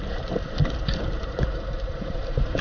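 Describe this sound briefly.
Underwater sound picked up by a camera in its housing on a spearfishing dive.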